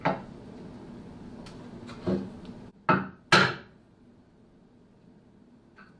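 Hammer tapping a pointed punch set in the centre of a stainless drink holder, marking the hole centre on a plywood console top before drilling. Four sharp taps, the last and loudest about three and a half seconds in.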